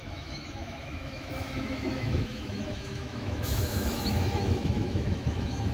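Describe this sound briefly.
Sydney Trains Waratah double-deck electric train approaching and passing close by.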